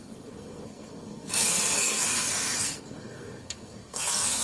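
WD-40 aerosol can on its broad-spray setting, spraying lubricant onto a metal toilet-seat hinge in two short bursts of hiss, each about a second and a half long, the first about one and a half seconds in and the second about four seconds in.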